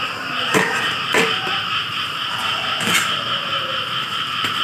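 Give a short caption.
Scattered knocks and light metallic clatter from a stick welder's electrode holder, cable and a metal plate being handled and set on a wooden stump, over a steady faint hum.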